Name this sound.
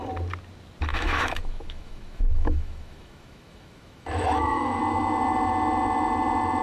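drone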